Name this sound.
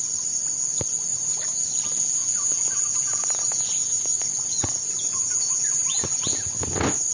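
insects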